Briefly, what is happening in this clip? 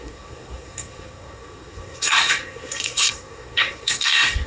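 Handling noise from unpacking a three-section surf fishing rod: about eight short, sharp clicks and rustles at uneven gaps.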